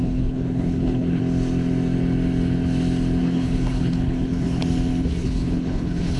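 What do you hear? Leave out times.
Small outboard motor running at a steady, high speed, pushing a small motorboat across choppy water, with rushing water and wind underneath.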